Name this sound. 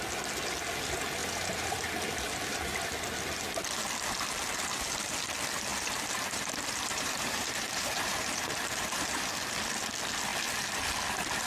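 stream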